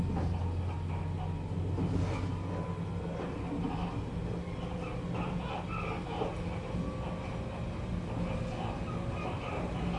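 Running sound inside a 413 series electric multiple unit motor car: the steady rumble of the wheels on the rails and the running gear, with a faint whine from its MT54 traction motors. The whine rises slightly in pitch near the end, and a deep hum drops away about three seconds in.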